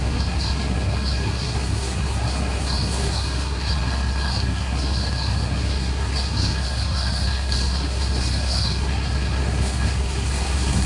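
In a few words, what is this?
bus engine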